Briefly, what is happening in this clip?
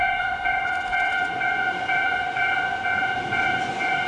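Japanese level-crossing alarm ringing in a steady repeating pattern.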